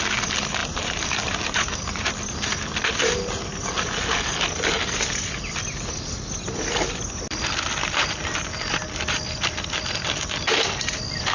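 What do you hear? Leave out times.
Plastic Maggi noodle packets crinkling as they are handled, torn and snipped open with scissors, in a run of short rustles and clicks with a few louder crackles.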